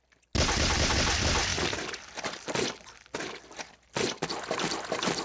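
A sudden loud crash of breaking about half a second in, fading out over the next second or so, followed by scattered hits and then a fast irregular run of sharp knocks.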